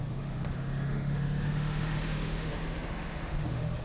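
A motor vehicle engine running close by with a steady low hum over city street traffic noise; the hum cuts off suddenly at the end.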